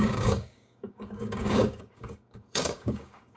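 Cardboard box being slid and opened by hand: two stretches of cardboard scraping and rubbing, then a single sharp snap about two and a half seconds in.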